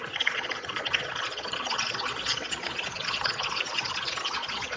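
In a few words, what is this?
aerosol spray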